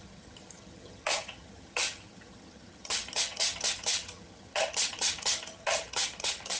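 Catrice Prime and Care pump-action face mist being spritzed onto the face: two single pumps, then two quick runs of short hissing sprays at about four a second, and one last spritz near the end.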